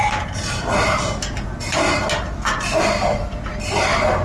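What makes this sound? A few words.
parakeet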